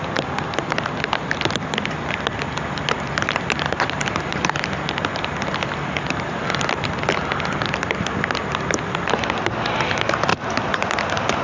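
Rain falling after a thunderstorm: a steady hiss with many irregular, sharp drop hits close by.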